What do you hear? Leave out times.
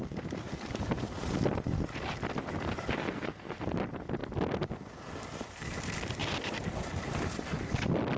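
Wind buffeting the microphone of a skier's camera on a fast downhill run, mixed with skis scraping over firm, chopped-up snow. The noise surges and eases over and over.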